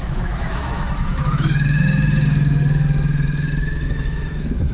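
Car engine and road noise heard from inside a slowly moving vehicle. About one and a half seconds in, a whine rises and holds for about three seconds as the engine note grows louder, then fades.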